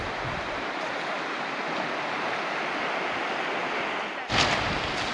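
Fast-flowing river water rushing steadily, with a brief louder burst of noise about four seconds in.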